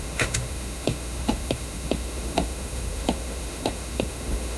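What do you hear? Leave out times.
Apple Pencil tip tapping and clicking on the iPad's glass screen during short drawing strokes.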